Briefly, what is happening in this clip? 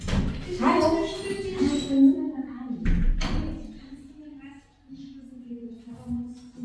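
Muffled, indistinct voices from another room.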